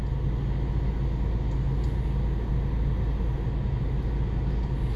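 Steady low engine rumble of a car idling, heard from inside the cabin. Near the end a short high-pitched call rises briefly over it.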